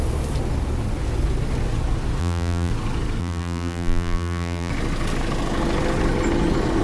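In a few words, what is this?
truck engine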